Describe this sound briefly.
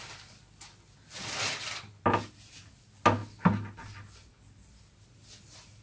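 Ground walnuts sprinkled by hand over a layer of baklava dough in a metal baking tray, a soft rustle.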